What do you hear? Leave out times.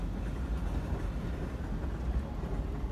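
Inside the cab of a Tata Ace Gold BS6 mini truck at about 60 km/h: its freshly overhauled diesel engine and the road and tyre noise make a steady, even drone.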